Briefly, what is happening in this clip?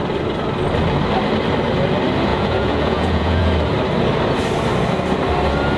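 Cabin sound of a Volvo B10L bus under way: its rear-mounted Volvo DH10A 9.6-litre six-cylinder turbo diesel runs steadily, and a whine climbs in pitch several times as the bus gathers speed.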